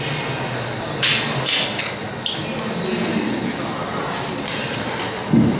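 Dumbbells being handled in a gym: a few short hissing breaths, then a single dull thump near the end.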